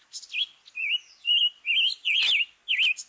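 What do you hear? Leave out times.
Small songbirds calling: dense runs of short, sharp, high chirps repeating in bursts.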